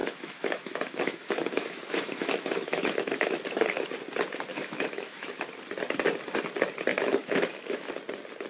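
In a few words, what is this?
plastic balls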